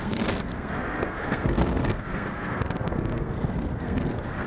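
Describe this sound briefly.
Steady rush of airflow on the microphone of a camera riding on a Pulsar 3.2 m RC glider in gliding flight, with no motor sound.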